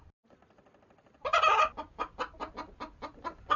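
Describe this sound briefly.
Chickens clucking in rapid runs, with a rooster crowing among them.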